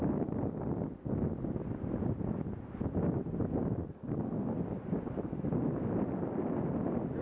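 Wind buffeting the microphone on a boat under way at sea: a loud, gusty rumble that dips briefly twice.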